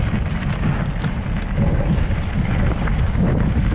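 Wind buffeting a mountain biker's camera microphone as a low, uneven rumble, with scattered clicks and crunches from the bike's tyres on a rocky trail while climbing.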